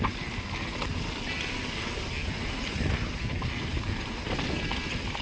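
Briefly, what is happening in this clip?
Wind buffeting the microphone and mountain bike tyres rumbling over a dirt singletrack on a fast descent, with scattered clicks and rattles from the bike.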